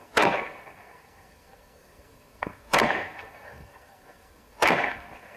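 Three pistol shots from a semi-automatic handgun, fired slowly about two seconds apart, each trailing off in a short echo.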